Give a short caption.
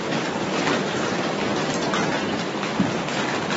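Steady patter of rain, with many small drips of water falling through a leaking, caved-in ceiling.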